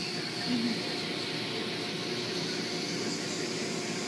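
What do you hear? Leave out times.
Automatic car wash machinery running with a steady, even mechanical rush and faint hum.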